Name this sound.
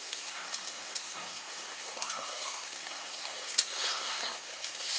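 sizzling meat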